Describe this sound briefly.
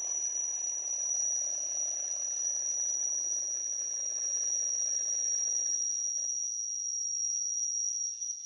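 Miniature electrically heated toy steam engine getting going.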